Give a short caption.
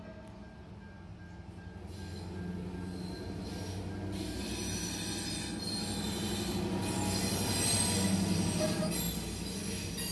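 Diesel-hauled passenger train passing close by.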